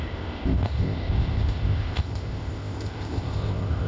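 Interior of an SNCB I10 passenger coach running at speed: a steady low rumble of the wheels on the track, with two sharp clicks, the louder one about two seconds in.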